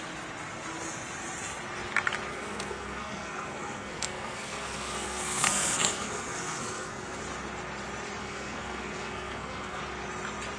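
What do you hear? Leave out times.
Ski edges scraping on hard-packed race snow as a giant slalom racer carves through the gates.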